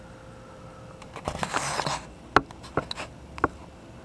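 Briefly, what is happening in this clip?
Handling noise.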